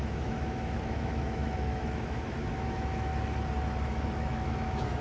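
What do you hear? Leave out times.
Heavy truck engine idling steadily.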